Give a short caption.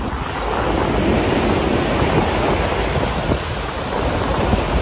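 Ocean surf washing onto a beach.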